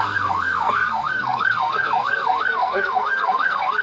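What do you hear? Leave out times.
Police car siren on a fast yelp.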